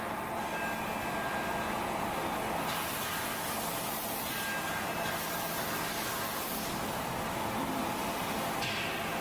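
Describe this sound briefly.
V750 CNC vertical lathe turning a brake drum casting: the chuck spinning and the tool cutting metal, a steady machining noise with stretches of sharper hiss that come and go.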